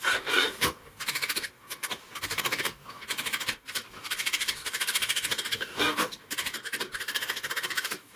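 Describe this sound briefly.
A hand chisel cutting letters into Welsh slate.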